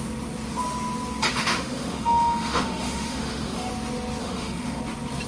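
Steady low hum of a ramen shop's dining room, with faint held tones in it. A short noisy sound comes about a second in, and a sharp click about two and a half seconds in.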